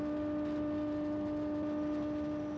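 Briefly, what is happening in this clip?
Factory machinery running.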